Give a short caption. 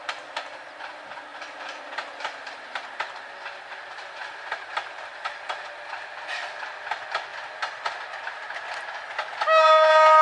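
EP07P electric locomotive hauling passenger coaches past, its wheels clacking in a steady rhythm over the rail joints.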